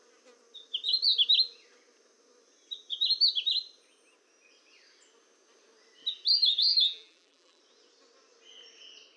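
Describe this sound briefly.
Small songbirds chirping.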